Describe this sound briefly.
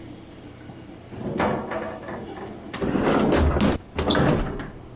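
Kitchen oven door pulled open with a clunk, a softer clatter at the metal rack as the toasted rolls are handled.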